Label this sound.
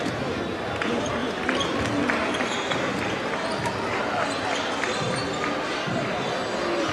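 basketball bounce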